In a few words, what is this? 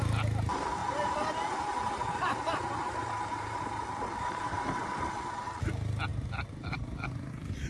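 motorcycle engine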